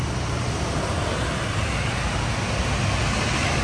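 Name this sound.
traffic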